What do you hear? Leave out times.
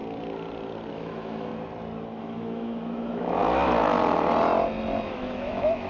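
Honda CRF250L's single-cylinder engine running at a steady road speed.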